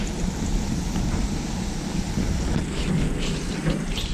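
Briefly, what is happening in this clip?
Butter sizzling in a hot frying pan, a steady hiss.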